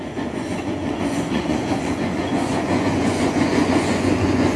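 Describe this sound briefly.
OO gauge model steam locomotive running along the track toward and over a low camera, its electric motor humming and wheels running on the rails. The sound grows steadily louder as it nears.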